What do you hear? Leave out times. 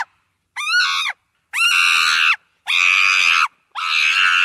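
Chimpanzee screaming.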